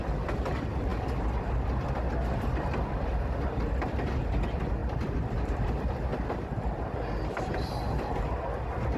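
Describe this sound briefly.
A narrow-gauge railway train running, heard from an open-sided passenger wagon: a steady low rumble with irregular clicks of the wheels over the rail joints.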